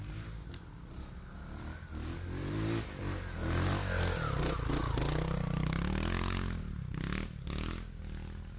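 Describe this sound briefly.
Trials motorcycle engine running at a low idle.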